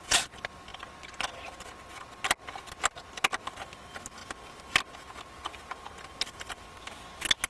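Metal radiator cap being twisted and worked off its filler neck by hand: a run of irregular small metallic clicks and rattles.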